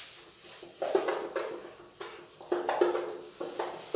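A cloth duster wiping a whiteboard: a quick series of short rubbing strokes, starting about a second in and ending shortly before the end.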